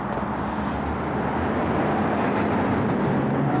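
A motor vehicle passing by, its noise growing gradually louder.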